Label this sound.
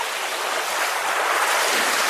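sea waves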